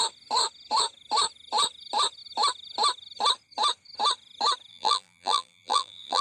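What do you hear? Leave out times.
White-breasted waterhen calling.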